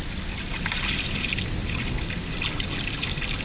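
A hooked puppy drum (juvenile red drum) thrashing and splashing at the surface close beside the kayak, in bursts about a second in, near three seconds and near the end, over a steady low rumble.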